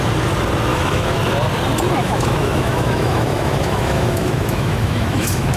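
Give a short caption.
Busy street-side background: a steady hum of road traffic with indistinct voices of people around, and a few faint clicks.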